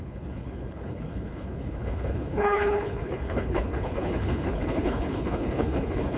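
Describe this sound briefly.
Subway train running over an elevated steel trestle.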